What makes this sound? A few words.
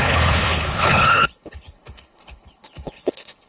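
insect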